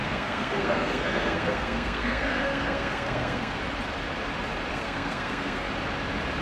Donegall Pl, Belfast, UK - Queens Arcade
Recording in a common space of shoppers, local buses driving in peak times of traffic, fewer people in the area, and space becomes much quieter. Beginning of Lockdown 2 in Belfast.
16 October 2020, ~18:00